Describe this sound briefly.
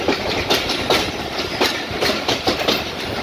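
Wheels of the moving Titumir Express, a Bangladesh Railway intercity passenger train, heard from an open door of one of its coaches: a steady rolling rumble with dense clickety-clack over the rail joints.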